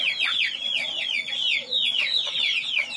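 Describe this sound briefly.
Young kampung chickens peeping without pause, a fast stream of high, short, downward-sliding cheeps, with a few short knocks and rustles among them.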